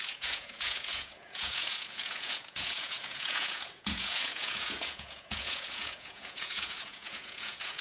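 Baking parchment crinkling and rustling as a wooden rolling pin is pushed back and forth over it, flattening the dough underneath, in repeated strokes about a second long.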